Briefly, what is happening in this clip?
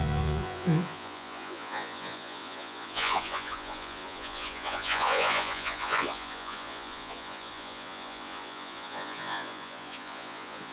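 Flowing stream running steadily under a high, pulsing chirp that comes in repeated groups. There are a few short, louder splashes of water.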